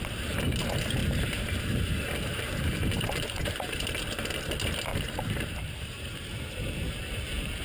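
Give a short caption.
Niner mountain bike descending a dirt singletrack: tyres rolling and crunching over dirt and rock.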